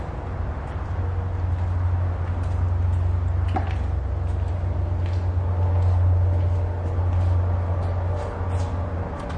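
A steady low hum fills the space, with faint footsteps on a hard floor about once a second and a sharper click about three and a half seconds in.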